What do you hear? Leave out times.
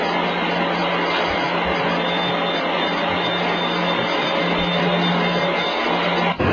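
Steady industrial machinery noise with a low hum.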